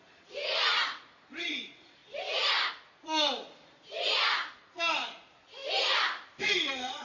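A large group of women shouting in unison with each strike, a kiai about every second and a half, five shouts in all. Between the shouts a single voice gives a short falling call, the count for the next strike.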